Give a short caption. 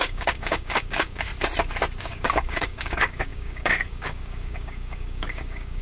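A deck of tarot cards being shuffled by hand.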